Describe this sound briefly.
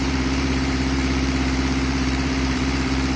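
Engine-driven deck wash pump running steadily.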